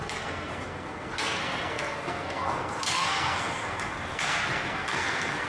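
Ice hockey play on the rink: four sharp scrapes and hits from skates, sticks and puck, roughly a second apart, each trailing off in a short hiss, over a steady arena hum.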